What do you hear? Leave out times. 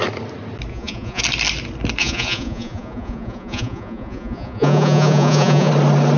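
Bubble wrap and packaging crinkling and tearing as a parcel is cut open and unpacked, with many sharp clicks and rattles of plastic and cardboard.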